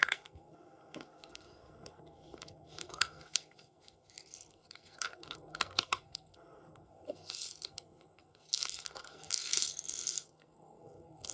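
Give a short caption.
Small plastic containers and slime toppings being handled by hand.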